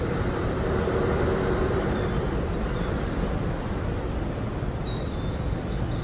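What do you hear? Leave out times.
Outdoor town ambience: a steady rumble of distant traffic with small birds chirping on and off.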